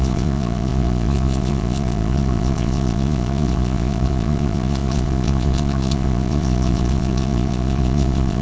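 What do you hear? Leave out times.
Hamster nibbling and crunching a treat held in its paws: quick faint clicks in irregular clusters, over a steady low electrical hum.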